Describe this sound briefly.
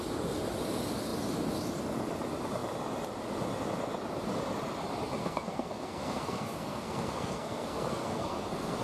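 A freight train of container wagons behind an EH500 electric locomotive passing close by, its wheels clattering over the rail joints in a steady clickety-clack.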